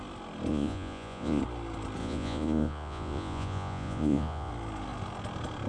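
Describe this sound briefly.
KTM 150 XC-W single-cylinder two-stroke enduro engine being ridden over rough trail.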